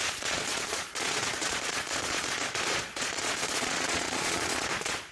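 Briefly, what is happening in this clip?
Ground fountain firework spraying sparks with a loud, dense crackle.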